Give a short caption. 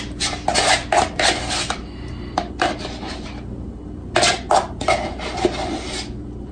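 A spoon clinking and scraping against a container as cottage cheese is scooped into a blender jar, in several short bursts with pauses between.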